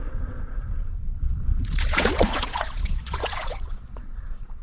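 Water splashing for about two seconds, starting about one and a half seconds in, as a hooked trout is brought in at the surface of the stream. Under it runs a steady low rumble.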